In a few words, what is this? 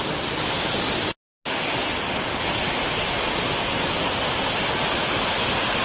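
waterfall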